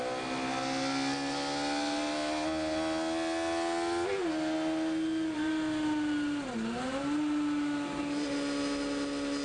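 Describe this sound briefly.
Race car engine heard from inside the cockpit, held at mostly steady revs.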